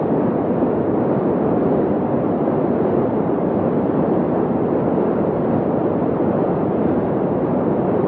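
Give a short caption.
A steady, muffled rumbling noise with no tones.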